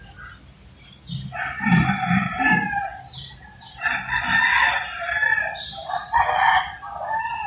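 Roosters crowing faintly in the distance, three long crows one after another.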